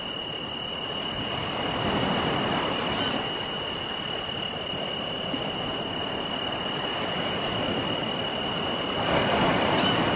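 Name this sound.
ocean waves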